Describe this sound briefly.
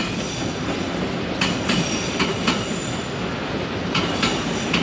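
A Taroko Express tilting electric multiple unit pulls into the station. Its wheels clack sharply over rail joints and points.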